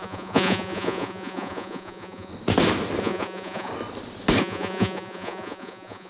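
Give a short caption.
Piromax Firewall, a 35-shot, 30 mm fan-shaped consumer firework cake, firing.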